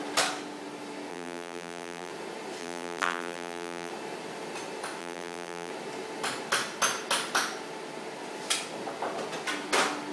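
Makita table saw blade spinning down at the start, then sharp wooden knocks and clacks from boards and the saw being handled, with a quick run of about five knocks around six and a half seconds in. The saw motor starts up again just before the end.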